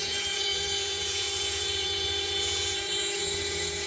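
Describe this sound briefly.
CNC router spindle running with a steady whine as its bit cuts through 5 mm aluminium composite panel, with a loud hissing cutting noise.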